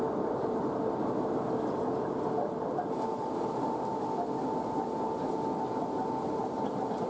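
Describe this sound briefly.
Wood-briquetting plant machinery running steadily, with the sawdust belt conveyor moving its load: a continuous mechanical running noise with a steady whine through it.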